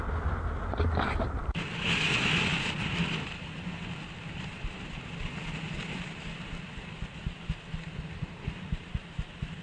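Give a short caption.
Strong gusty wind, about 27 knots, buffeting an action camera's microphone.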